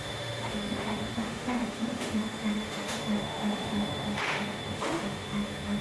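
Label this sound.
CNC machine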